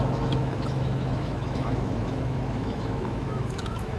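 A steady low machine hum, with a few faint clicks over it.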